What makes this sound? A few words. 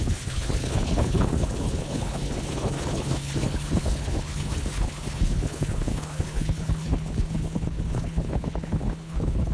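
motorboat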